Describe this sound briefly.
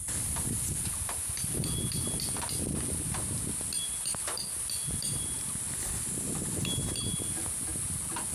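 Metal tent pegs being hammered into the ground.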